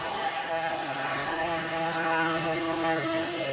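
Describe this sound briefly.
Yeti SmartBench CNC router spindle running steadily with a high whine while it cuts a sheet of board.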